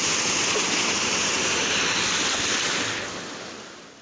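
Shallow rocky river rushing over stones: a steady, loud wash of water that fades away in the last second or so.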